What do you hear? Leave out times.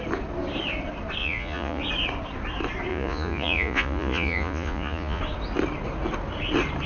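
Birds chirping over and over with short falling calls, behind close-miked chewing of crispy fried pakora with a few sharp mouth clicks.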